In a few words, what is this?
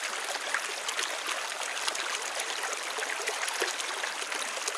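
river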